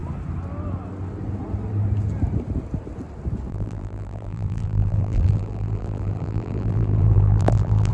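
Wind buffeting a handheld microphone outdoors: an uneven low rumble that rises and falls, growing louder toward the end, with a few sharp clicks near the end.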